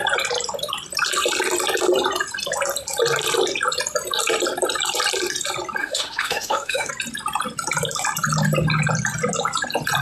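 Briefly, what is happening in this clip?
Water pouring from a small spillway waterfall into a koi pond, a continuous splashing patter.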